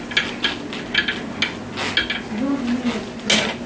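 Light metal clicks and scrapes from a lathe spindle's throw-off being unscrewed by hand to force a tapered attachment off the shaft, with one sharper click near the end.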